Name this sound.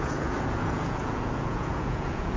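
road traffic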